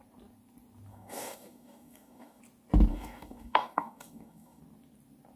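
Handling noise from a clear plastic cup of fruit chunks stirred with wooden chopsticks and lifted: a heavy thump about three seconds in, then a few sharp clicks.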